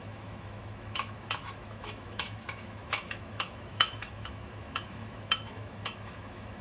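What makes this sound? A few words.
knife on bowl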